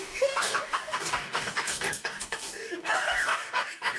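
A person laughing: several short chuckles one after another.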